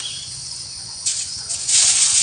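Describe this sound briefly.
Outdoor ambience.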